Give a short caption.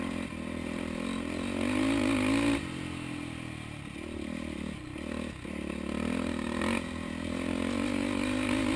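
Yamaha quad bike's engine under way on a dirt track, revving up and easing off again and again as the rider works the throttle.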